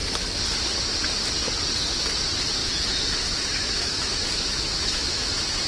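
Rainforest ambience: a steady high-pitched insect chorus held without a break over an even background hiss, with a few faint ticks.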